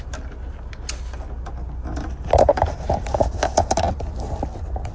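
A quick run of clicks and knocks, as of hard parts being handled, loudest about two and a half seconds in and then thinning out, over a steady low hum.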